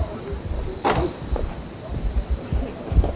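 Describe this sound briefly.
Footsteps on rough stone steps with phone-handling rumble, under a steady high-pitched hiss.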